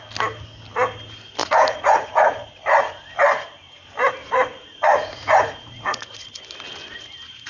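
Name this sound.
dog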